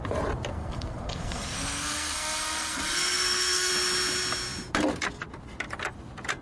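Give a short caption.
Cordless drill running in two spells, its motor pitch rising as it spins up, with sharp clicks and knocks of tools and parts being handled in between.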